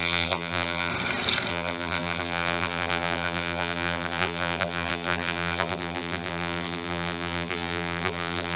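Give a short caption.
Hard-rock gold ore processing plant running: a steady hum of electric motors under continuous rattling and frequent sharp cracks of ore being crushed and ground.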